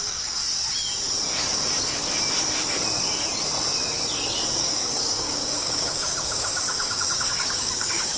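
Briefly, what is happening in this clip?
Insects droning steadily at a high pitch.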